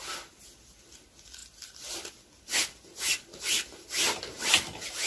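Macrame cord pulled through knots and rubbing against itself: faint short swishes, sparse at first, then about six in quick succession in the second half.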